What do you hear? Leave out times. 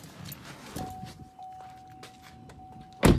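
Chevy Tahoe's warning chime.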